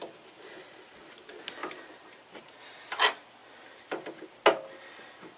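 Light, irregular clicks and knocks of a bench drill press chuck and small tools being handled by hand, with two sharper knocks about three and a half and four and a half seconds in.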